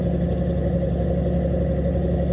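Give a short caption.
Fishing boat's onboard engine running steadily: a loud, constant low drone that holds the same pitch throughout.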